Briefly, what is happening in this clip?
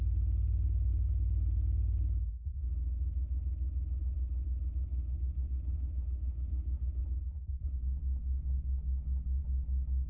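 SVS PB-16 Ultra ported 16-inch subwoofer playing very loud infrasonic test tones, stepping from 19 Hz to 20 Hz to 21 Hz with a brief break between each, heard as a deep steady rumble with a buzz of overtones; the last tone flutters quickly in level.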